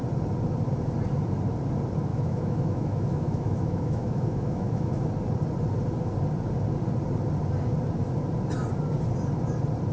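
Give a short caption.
Steady cabin noise inside an Airbus A350-900 in flight: a low roar of airflow and its Rolls-Royce Trent XWB engines.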